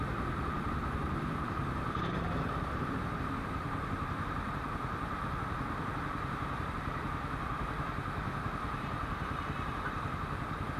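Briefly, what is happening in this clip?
Motorcycle engine running amid steady street traffic noise.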